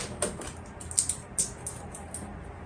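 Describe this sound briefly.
Irregular small clicks and crackles from hands working tape off the plastic back panel of a Vitamix FoodCycler FC-50 food recycler.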